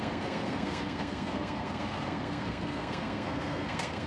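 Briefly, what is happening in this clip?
Running noise heard inside a 12-series passenger coach (SuHaFu 12) on the move: a steady rumble of wheels on rail under the drone of the car's own diesel generator engine.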